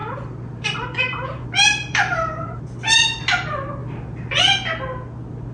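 African grey parrot calling and mimicking: a run of short, pitched calls about half a second to a second apart, several gliding down in pitch like meows, the loudest about two and a half seconds in.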